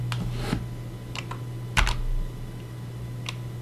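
A few scattered keystrokes on a computer keyboard, including the Enter key that runs a typed command; the sharpest comes about two seconds in. A low steady hum lies underneath.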